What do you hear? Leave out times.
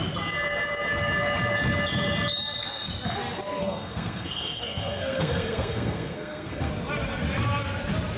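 A basketball game on a hardwood gym floor: the ball bouncing amid players' voices calling out, in a large hall.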